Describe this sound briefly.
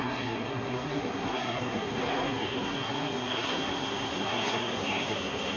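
Prague Metro M1 train pulling into the platform and braking to a stop.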